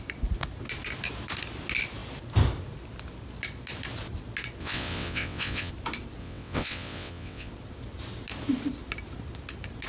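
Butterfly knife (balisong) being flipped: a run of irregular sharp metal clicks and clacks as the handles swing around the pivots and knock together, some with a short metallic ring.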